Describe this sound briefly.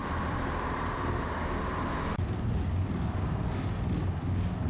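Diesel train running along the track, heard from inside the driver's cab, with a steady engine drone.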